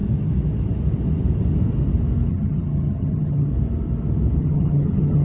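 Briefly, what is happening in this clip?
Embraer E190's twin GE CF34-10E turbofans spooling up for takeoff, heard in the cabin.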